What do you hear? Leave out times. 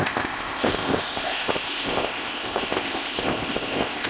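Riding noise of a bicycle heard through a camera mounted on the bike: steady wind buffeting and tyre rumble on the path, with frequent short knocks and rattles from bumps.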